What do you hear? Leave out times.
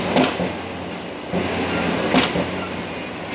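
International 9900i truck's diesel engine running steadily, heard from inside the cab while driving.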